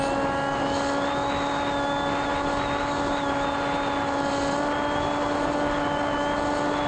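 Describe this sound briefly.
Brushless NTM 28-26 motor spinning an 8x6 propeller on a TekSumo flying wing, picked up by the onboard camera in flight: a steady buzzing drone with a high whine over a rush of air.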